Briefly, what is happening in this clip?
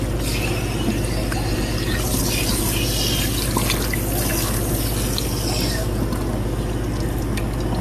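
Salon shampoo-bowl sprayer running water through wet hair and into the bowl while hands work the hair, rinsing relaxer out, over a low steady hum. Scattered small clicks and splashes.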